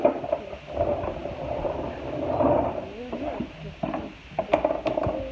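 Small plastic toy school bus pushed by hand across a wooden floor: wheels rolling and scraping, with a cluster of sharp plastic clicks and knocks about four and a half seconds in.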